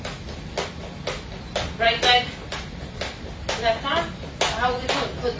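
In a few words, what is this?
tapping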